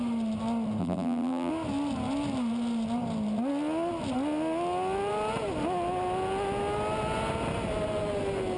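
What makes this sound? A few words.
race car engine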